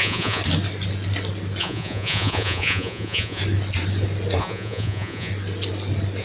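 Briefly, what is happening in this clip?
Close-up eating sounds of fried pakoda fritters being bitten and chewed by hand, with irregular crisp bites and wet mouth clicks.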